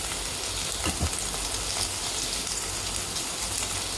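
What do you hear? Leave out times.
Sliced onion, garlic and ginger sizzling in hot oil in a pot as the aromatics fry until fragrant. The hiss is steady.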